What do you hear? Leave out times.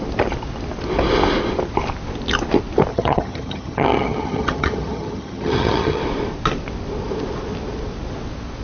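White sauce squeezed from a plastic squeeze bottle onto fried cheese balls.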